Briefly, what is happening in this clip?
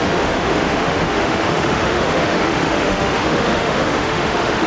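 River whitewater rushing steadily over rocks in a rapid, the river running high.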